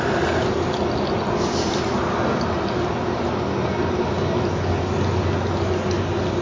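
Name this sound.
liquid pouring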